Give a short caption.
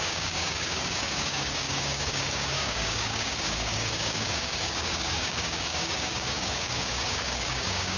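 Dancing water fountain jets shooting up and falling back into the pool: a steady rushing splash of water.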